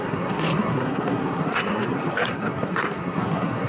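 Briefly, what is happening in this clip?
Raw potato being peeled with a small knife: short, irregular scraping strokes of the blade on the skin, over a steady background hiss.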